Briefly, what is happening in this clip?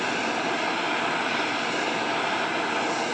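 Handheld gas torch on an extension hose, its flame burning with a steady hiss as it is swept back and forth across pine boards to scorch the wood.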